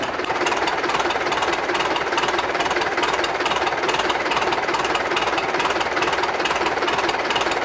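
UTB 650 tractor's four-cylinder diesel engine running steadily with a fast, even diesel clatter.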